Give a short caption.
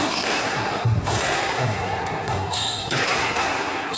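Squash rally: the ball cracks off rackets and thuds against the court walls, with shoes squeaking on the wooden floor. After a sparse start.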